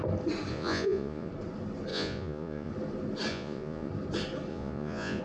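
A person breathing in short, sharp puffs through the nose, about one a second, with a faint click about a third of half a second in.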